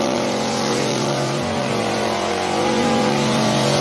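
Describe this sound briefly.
Pickup truck's engine held at high revs through a long burnout, its rear tyres spinning on the pavement.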